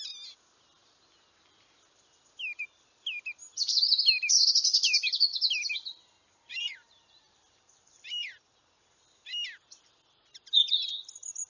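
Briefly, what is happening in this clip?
Wild birds chirping and singing in short spells.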